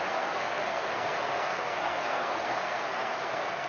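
Crowd applause, a steady even patter of many hands clapping.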